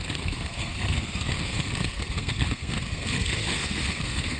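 Storm wind buffeting the camera's microphone, with rain: a loud, dense rumble under a steady hiss.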